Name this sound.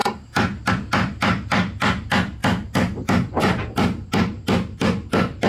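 wood striking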